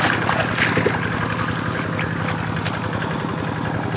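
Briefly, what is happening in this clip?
Two-wheel hand tractor engine running steadily.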